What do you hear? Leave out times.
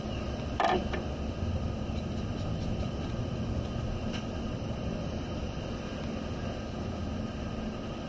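Light clicks of a water brush tapping and working paint in a metal tin palette.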